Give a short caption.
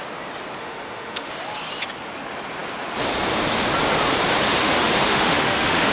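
Ocean surf breaking and washing up on a sandy beach, with wind rumbling on the microphone.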